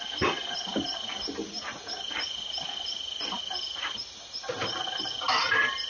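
Insects trilling at one high pitch in bouts of a couple of seconds, over a steady faster chirping. A few sharp knocks, the loudest about five seconds in.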